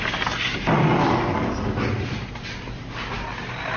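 A sheet of paper being handled and slid across a painted wooden dresser top: a soft, uneven rustling, a little stronger about a second in.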